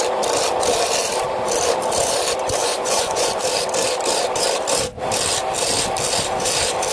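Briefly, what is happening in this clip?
Wood lathe spinning a log while a new, not-yet-sharpened turning chisel made from a coil spring scrapes and cuts into it: a loud, continuous rasping of steel on wood over the steady hum of the lathe.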